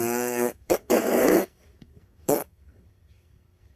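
A low, steady buzzing tone that stops less than a second in, followed by a few short breathy puffs.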